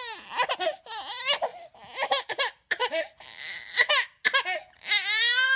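A baby's high-pitched vocal outbursts, halfway between crying and squealing, in a series of short broken bursts with breathy gasps between, and a longer drawn-out one near the end.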